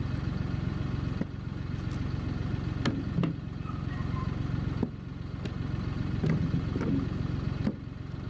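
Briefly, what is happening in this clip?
A John Deere tractor's engine idling steadily.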